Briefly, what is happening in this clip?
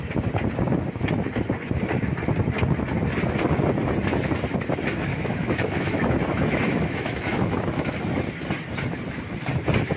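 A passenger train running on the track, heard from beside its moving coach: a continuous rumble with the wheels clicking and clattering over the rails throughout.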